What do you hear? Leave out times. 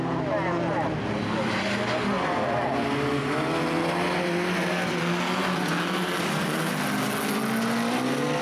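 Folkrace cars racing on a loose gravel track, their engines revving hard and the engine note rising and falling as they accelerate and lift through the corners.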